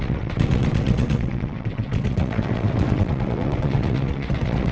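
Rapid machine-gun fire in quick runs of shots over a steady low rumble.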